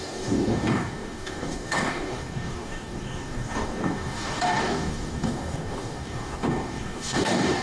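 School chairs with metal frames and wooden seats knocking and clattering as children lift, swing and set them down while dancing. There are a handful of separate sharp knocks over a steady shuffle, and the loudest comes near the end.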